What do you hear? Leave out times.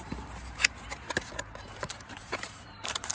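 Hands opening a small cardboard box and taking out a paper-wrapped security camera. Scattered cardboard taps, clicks and scrapes, with a few short bursts of rustling paper and packaging.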